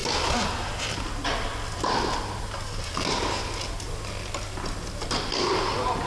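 Tennis ball being struck back and forth in a rally: about five sharp knocks of racket hits and bounces, a second or so apart, each ringing briefly in a large indoor hall.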